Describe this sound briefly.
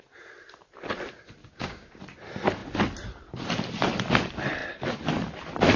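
Footsteps crunching and scraping over loose broken rock, stones clattering and shifting underfoot.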